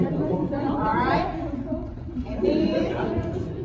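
Indistinct talking and chatter from several people in a large hall, no words clear.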